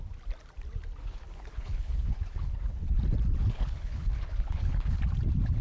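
Gusty wind buffeting the camera microphone, heard as a low, uneven rumble that rises and falls, with small waves lapping at the lakeshore faintly beneath.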